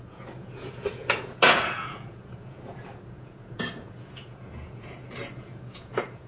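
Metal spoons clinking and scraping against ceramic soup bowls while eating: several short, sharp clinks, the loudest a little under two seconds in.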